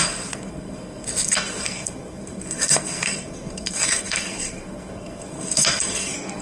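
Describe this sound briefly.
Kitchen knife chopping bell peppers and onion on a stone cutting board.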